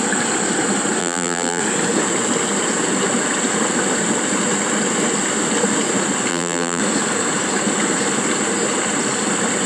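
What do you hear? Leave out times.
Steady outdoor noise.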